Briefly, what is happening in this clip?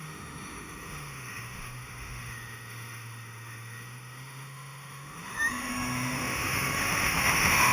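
Kawasaki Ultra 300LX jet ski, its supercharged four-cylinder engine, running at high speed with loud rushing wind and water.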